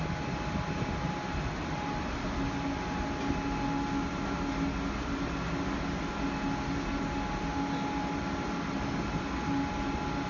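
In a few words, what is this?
ship machinery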